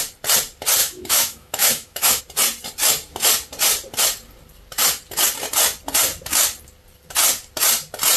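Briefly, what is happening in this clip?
Lemon peel being zested on a flat stainless-steel grater.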